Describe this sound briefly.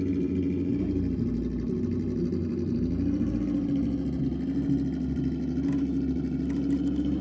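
Simulated truck engine sound from an ESS-DUAL+ sound module in a RedCat Gen8 RC crawler: a steady low engine note whose pitch dips and rises a little several times as the throttle changes while it crawls over rock.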